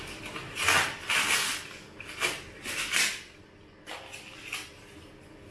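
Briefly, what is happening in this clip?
A new bicycle being handled at its handlebar and stem while still partly wrapped: a series of short clicks, rattles and rustles of packing plastic.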